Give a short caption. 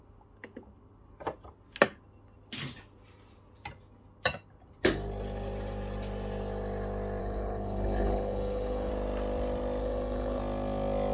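Clinks and knocks as glass shot glasses are set on the drip tray and the portafilter is locked into the Breville Barista Pro's group head.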